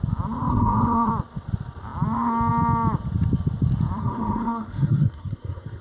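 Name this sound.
cow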